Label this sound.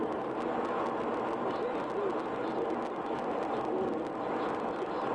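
road noise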